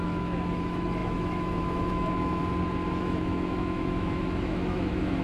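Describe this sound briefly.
Running sound heard inside a JR Kyushu 103 series 1500 electric train's motor car.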